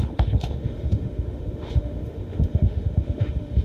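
Wolf-hybrid dog chewing and tearing at a plush toy: irregular soft low thumps with a few short sharper crackles.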